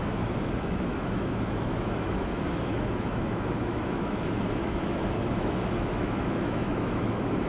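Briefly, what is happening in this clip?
Jet airliner engines running.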